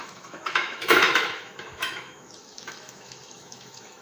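Batter-coated boiled eggs deep-frying in hot oil: a loud burst of sizzling about a second in as another battered egg goes into the oil, easing to a softer, steady sizzle.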